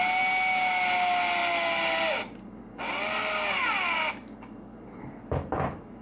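Black+Decker 20V cordless drill with a long hex bit driving two screws into the aluminum plate of an RC truck's front differential housing. The motor whines up, runs steadily for about two and a half seconds and winds down, then runs again for about a second and a half. A short knock follows a little later.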